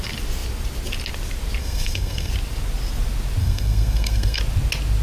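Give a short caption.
Small plastic clicks and ticks from the parts of a Hasbro Transformers Agent Knight (KITT) figure being handled and moved, faint and irregular.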